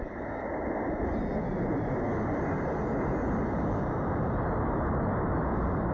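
High-power model rocket motor (H160 Skidmark) firing at liftoff: a loud, steady rushing roar that starts a fraction of half a second in and holds at an even level.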